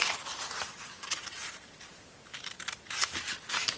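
Scissors snipping through scrunched kraft packaging paper, with the paper crinkling as it is handled. The snips and rustles come in short runs, with a brief lull about halfway through.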